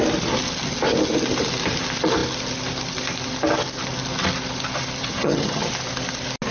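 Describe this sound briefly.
Egg frying on a flat griddle pan, a steady sizzle.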